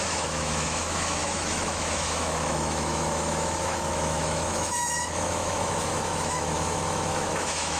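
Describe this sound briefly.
Plasser & Theurer Unimat 08-275 track tamping machine at work: its diesel engine and hydraulic tamping gear running loudly and steadily.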